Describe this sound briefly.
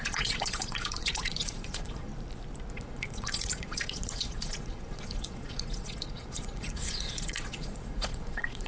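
Water dripping and splashing.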